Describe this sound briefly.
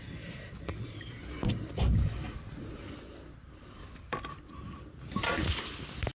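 Intermittent handling noises.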